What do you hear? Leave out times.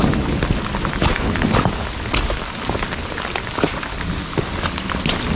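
Heavy rain falling, with single drops striking close by as sharp, irregular ticks. A low thunder rumble trails off in the first moment.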